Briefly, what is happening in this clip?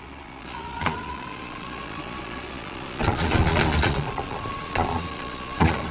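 McNeilus rear-loader garbage truck at work: engine running while trash and bins crash into the hopper and the packer compacts.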